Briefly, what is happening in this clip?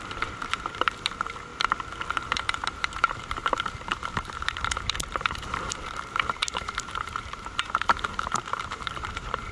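Wind buffeting the microphone of a camera on a flying parasail: a steady low rumble full of rapid crackles and pops, with a steady high whine underneath.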